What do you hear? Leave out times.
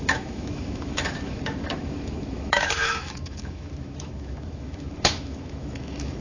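Hinged wire grill basket of mushrooms and metal utensils clinking as they are handled off the coals: several sharp metallic clinks with brief ringing, over a steady sizzling hiss from the hot mushrooms.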